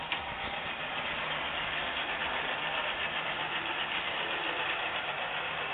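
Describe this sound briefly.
Electric model train running along the track: a steady whir of its motor and wheels on the rails.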